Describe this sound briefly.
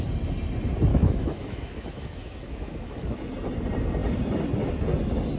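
Rail flatcars of a diesel-hauled work train rolling past close by, wheels clacking over rail joints and squealing.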